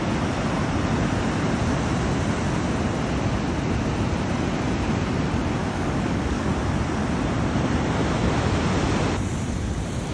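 Heavy ocean surf breaking on the beach: a steady wash of noise mixed with wind on the microphone. About nine and a half seconds in it changes abruptly to a duller, quieter hiss.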